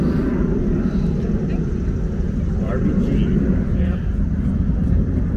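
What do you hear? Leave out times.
Indistinct voices of people talking as they walk, too faint to make out, over a steady low rumble.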